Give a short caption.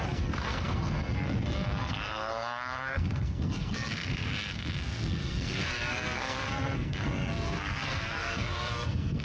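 Two-stroke racing scooter sidecar outfits pulling hard uphill. The engines rev up through the gears, the pitch climbing repeatedly and dropping back at each gear change, as one outfit after another goes by.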